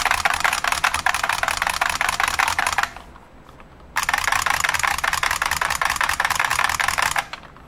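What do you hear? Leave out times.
Typing on an IBM Model M64, a Model M terminal keyboard cut down to 60% with its original buckling-spring switches and keycaps.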